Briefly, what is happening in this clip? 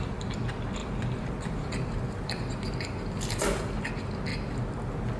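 Chewing a big bite of a Big Mac burger.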